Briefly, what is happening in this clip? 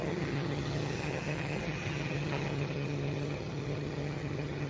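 Heavy construction machinery engines running steadily at a distance, a low drone with a faint high whine above it.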